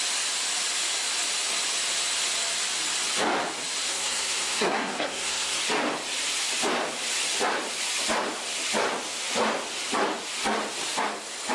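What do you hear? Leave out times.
GWR King class four-cylinder 4-6-0 No. 6023 King Edward II heard from the footplate getting under way.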